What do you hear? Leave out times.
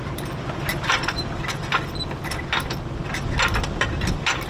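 Steel hydraulic floor jack and hand tools clinking and knocking as the jack is set under a boat trailer and its handle fitted.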